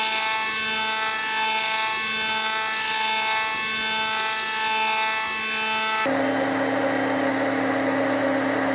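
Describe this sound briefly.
A 2 kW CNC router spindle at 13,000 rpm milling mild steel with a 6 mm carbide end mill: a steady high whine of the cut over a strong hiss.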